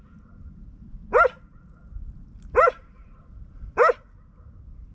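A dog barking at a person walking in snowshoes, which unsettle it: four single barks, evenly spaced about one and a half seconds apart.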